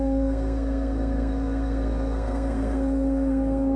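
John Deere 325G compact track loader running as it drives up toward the truck bed, a steady engine hum. The hum eases off a little after the first half second and comes back strong about three seconds in.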